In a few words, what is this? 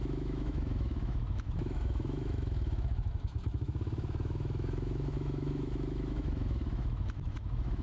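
motorcycle engine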